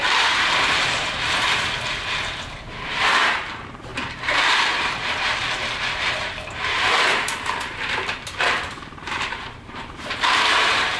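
Dry elbow macaroni rattling as it is poured out of a large container into a pot of boiling water, in about five separate pours.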